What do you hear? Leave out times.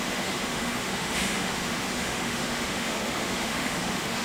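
Steady low hiss and hum of room tone.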